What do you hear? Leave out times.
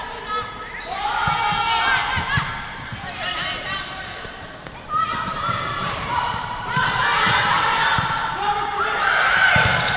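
Volleyball rally in a large gym: the ball is struck several times with dull thuds while players shout calls to each other.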